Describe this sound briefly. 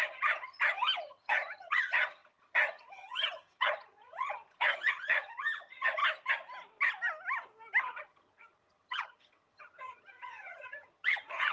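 Smooth collie puppies, 11 weeks old, yapping and yipping at each other in rough play.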